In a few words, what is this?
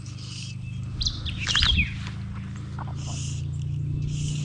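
bird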